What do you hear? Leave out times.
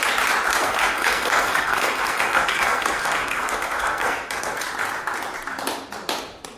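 Audience applause.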